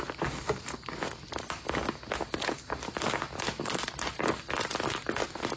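Clear plastic covering on handmade paper phone and tablet crinkling as the hands bend and handle them: a dense, irregular run of sharp crackles.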